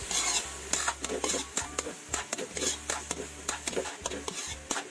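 Spatula scraping and clacking against a wok as broccoli and red bell pepper are tossed in a thick stir-fry sauce, with sizzling underneath. The clacks come irregularly, several a second.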